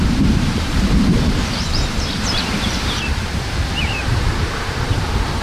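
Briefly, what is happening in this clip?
Distant thunder rumbling low and continuously through a storm.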